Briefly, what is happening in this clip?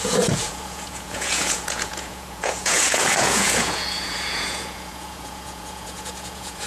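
Handling noise at the painting table.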